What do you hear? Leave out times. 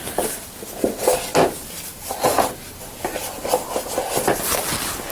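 Handling noise of pipes and their packaging being picked up and set down on a tabletop: an irregular run of light knocks, taps and rustles.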